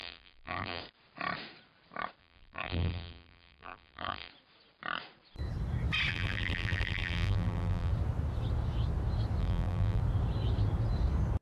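Piglets squealing and grunting: about ten short, pitched calls over the first half. Then a steady low rumble takes over, with one brief rasping burst lasting about a second.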